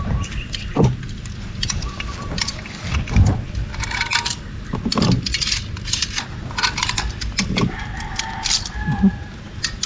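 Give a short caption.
Full-metal-jacket pistol cartridges being thumbed one at a time into a pistol magazine, with sharp metallic clicks and clinks of brass coming irregularly.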